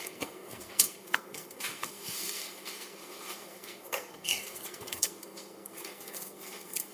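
Sticky blue clear-glue slime being stretched and squished by hand, giving scattered crackles and small clicking pops, over a faint steady hum.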